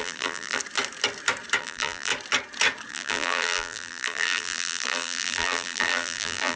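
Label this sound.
spatula scraping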